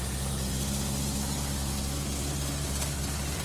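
Small bus's engine running steadily with a low drone as it drives, heard from inside the cabin.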